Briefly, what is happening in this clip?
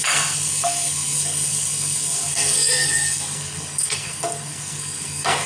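Whole spices sizzling in hot mustard oil in a nonstick kadai, stirred with a slotted spatula that clicks against the pan several times.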